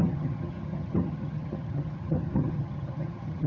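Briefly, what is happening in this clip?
Distant aerial firework shells bursting.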